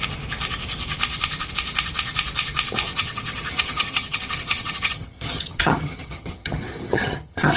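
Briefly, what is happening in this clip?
Small twisted-wire bristle brush scrubbed rapidly back and forth inside a Tech 21 XXL distortion pedal's input/output jack, cleaning its contacts of film that can cause an intermittent connection.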